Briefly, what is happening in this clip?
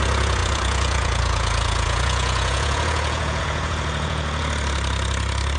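Diesel engines of a Standen Cyclone sugar beet harvester and a Massey Ferguson tractor hauling a trailer beside it, running steadily under work.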